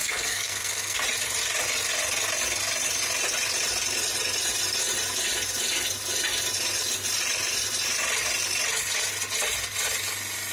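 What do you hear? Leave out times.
Hand-held turning gouge cutting a spinning wooden spindle on a small wood lathe, a continuous scraping hiss of the cut over the lathe motor's steady hum.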